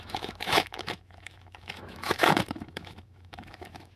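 A trading card pack's wrapper being torn open and crinkled by hand as the cards are pulled out, in irregular crackles with the loudest rips about a second in and around two and a half seconds in, tapering off near the end.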